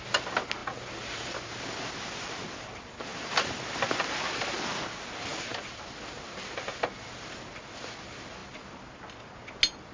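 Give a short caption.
Bedding and nightclothes rustling as someone moves about and settles in a bed, with small knocks.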